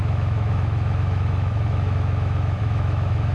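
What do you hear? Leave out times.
A loud, steady low rumble.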